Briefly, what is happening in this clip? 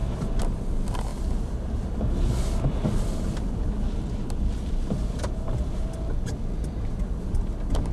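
Steady low rumble of a car driving on a snow-covered highway, heard from inside the cabin.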